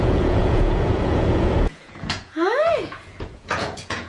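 Steady low road and engine rumble inside a car's cabin on a snowy highway, cutting off abruptly about two seconds in. Then a toddler's short rising-then-falling vocal sound, followed by a few sharp clicks and knocks near a door.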